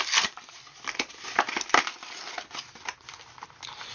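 A cardboard-backed plastic blister pack of Pokémon trading cards being torn open by hand: crinkling and ripping of card and plastic in a quick run of irregular crackles, loudest in the first half second, then scattered rustles.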